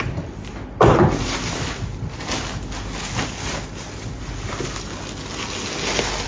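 Packaging being handled: a sharp knock about half a second in, then irregular rustling and crinkling of a thin plastic wrap being pulled open around a boxed games console, busier near the end.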